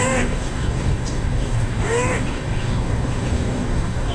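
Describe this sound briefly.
Background birdsong: many small birds chirping and twittering.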